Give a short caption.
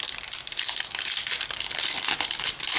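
Trading-card pack wrapper crinkling and rustling as it is handled.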